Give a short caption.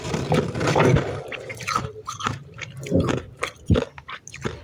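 Crunchy freezer frost being dug out by hand and chewed: a run of irregular crisp crunches and crackles, a few much louder than the rest.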